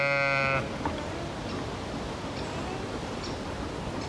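A sheep bleating once: a single loud, steady call of under a second at the very start, then only faint background.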